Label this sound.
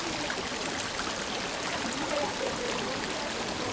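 stream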